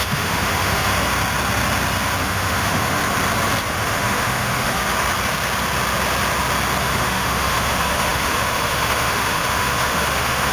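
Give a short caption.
Caterpillar D10N dozer, repowered with a C27 V12 diesel, and a Caterpillar 651B wheel tractor-scraper running together under heavy load as the dozer push-loads the scraper. A steady, dense diesel engine noise that holds at the same level throughout.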